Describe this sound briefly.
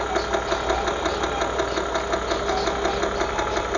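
Small electric motor of a rotating display turntable running steadily, with a fast, regular knocking pulse and a steady hum.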